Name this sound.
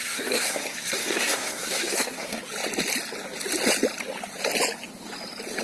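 footsteps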